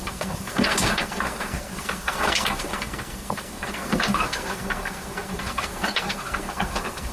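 Irregular creaks, clicks and knocks from a small sailboat's cabin and fittings as the boat rolls at anchor, heard inside the cabin over a steady low hum.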